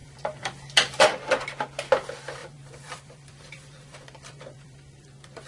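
Front cover of an Eaton Series NRX circuit breaker being seated onto the breaker by hand: a quick run of clattering knocks and clicks about half a second in, lasting about two seconds, then a few faint ticks.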